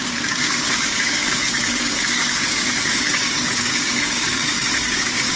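Automatic rice and bean washer pouring water and washed rice from its curved outlet pipe into a steel hopper: a steady rush of splashing water, with a faint low hum beneath.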